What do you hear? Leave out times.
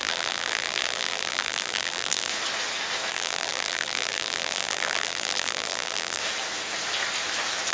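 Heavy rain pouring down steadily onto a street, an even hiss of drops with scattered sharper drop hits.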